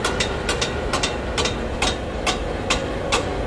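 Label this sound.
crossing bell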